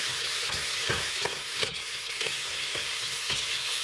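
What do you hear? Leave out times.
Beef short ribs searing in hot oil in a stockpot: a steady sizzle, with a few sharp clicks as metal tongs shift the pieces against the pan.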